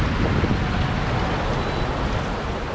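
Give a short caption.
Wind buffeting the microphone over the rush of turbulent water below a hydroelectric dam's outflow.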